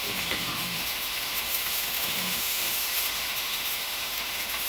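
Deer tenderloin sizzling steadily in olive oil and butter in a cast-iron skillet: a dense hiss with scattered small crackles.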